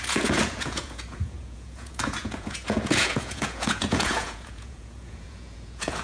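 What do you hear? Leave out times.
A puppy scrambling and playing on a vinyl gym mat: irregular bursts of crinkling, scuffing and soft thuds from its paws and toys, with quieter spells between.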